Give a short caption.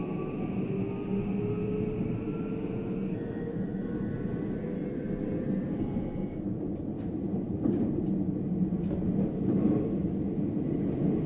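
A JR West 323 series train's Mitsubishi full-SiC VVVF inverter and traction motors whining as the train accelerates, with several tones rising in pitch together.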